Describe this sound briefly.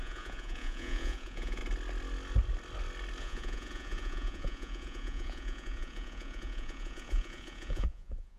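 Dirt bike engine running at low trail speed, its pitch rising and falling as the throttle is worked over a rough forest trail. Low rumble throughout and a few sharp knocks from the bike going over rocks and roots.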